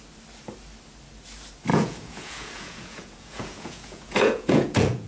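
Thuds and knocks from stacked Rubbermaid Brute plastic tote boxes taking a man's weight as he sits and shifts on the lid and grips its edges. There is one thump about one and a half seconds in, then a quick run of three knocks near the end.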